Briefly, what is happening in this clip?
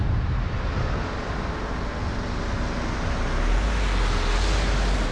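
Car driving on a wet road in heavy rain: a steady low engine hum under continuous tyre and wind hiss. The hiss swells up and fades again several times.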